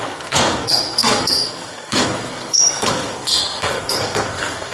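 A basketball bouncing on an indoor court in irregular thuds, with several short high-pitched sneaker squeaks on the floor in between.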